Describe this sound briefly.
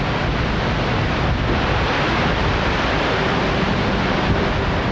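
Rushing water from a tall waterfall and a rocky creek's white-water rapids, a steady dense rush.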